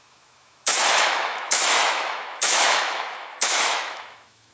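AR-15 rifle fired semi-automatic, four aimed shots about a second apart. Each shot rings out with an echo dying away over most of a second.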